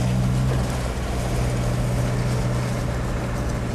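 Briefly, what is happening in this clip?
A vehicle driving over a shingle beach: its engine runs as a steady low drone under the rumbling noise of the tyres on the stones, heard from inside the cab.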